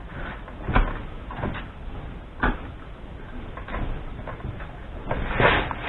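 Light metallic clicks and knocks from a Zenith VN carburettor being turned over and handled: a few single clicks spaced a second or more apart, then a denser clatter near the end.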